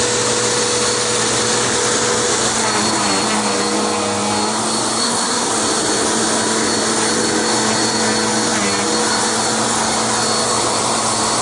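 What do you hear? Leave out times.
Vacuum cleaner motor running steadily.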